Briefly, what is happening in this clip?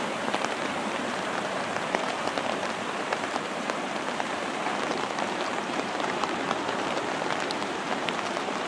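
Steady rain falling, a continuous hiss with many small sharp drop ticks.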